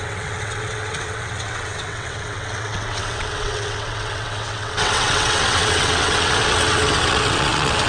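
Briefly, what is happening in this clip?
New Holland 640 tractor's diesel engine running steadily under load as it pulls an 18-disc harrow through the soil.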